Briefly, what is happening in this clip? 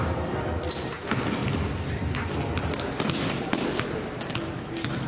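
Basketball being dribbled and bounced on a hard gym court, with players' voices calling out, all echoing in a large gymnasium. Short sharp sounds are scattered throughout.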